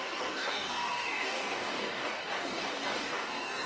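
Electric train rolling slowly along station track. The wheels give off overlapping high squeals and a few irregular clicks over rail joints.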